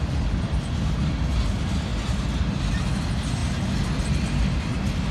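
Freight train boxcars rolling past close by: a steady low rumble of steel wheels on the rails.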